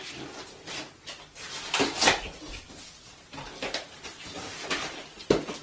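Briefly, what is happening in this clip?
Large flat-pack cardboard boxes being handled and pulled open: irregular knocks, scrapes and rustling of cardboard and packing, with a few sharper bangs.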